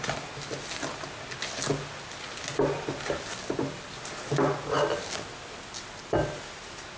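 Silicone spatula folding whipped egg whites into thick chocolate batter in a glass bowl: irregular soft scrapes, wet squelches and taps against the glass, with a few sharper knocks, the loudest about four and a half seconds in.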